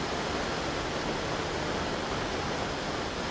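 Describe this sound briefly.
Wind rushing over the microphone of a camera riding on a motor scooter at road speed, a steady noise that swells several times.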